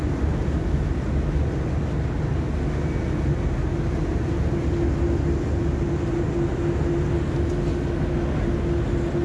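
Steady low rumble of a ship's engines under way, heard on the open stern deck, with a steady hum coming in about three and a half seconds in and holding.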